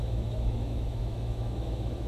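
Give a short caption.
A steady low droning hum that starts abruptly and holds evenly.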